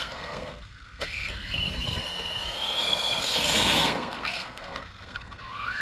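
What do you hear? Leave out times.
Losi Baja Rey electric RC trophy truck, on a 3S LiPo, driving hard on dirt. Its motor and drivetrain give a whine that rises in pitch with each burst of throttle, several times over, mixed with tyres scrabbling and crunching on the loose dirt.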